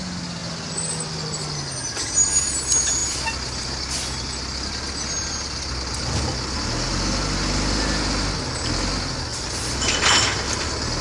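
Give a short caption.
Diesel garbage truck engine running and working, its pitch shifting.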